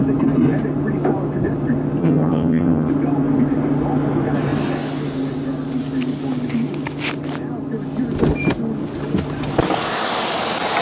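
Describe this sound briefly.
Dash-cam audio from a stopped police car: a steady low engine hum with scattered clicks and knocks.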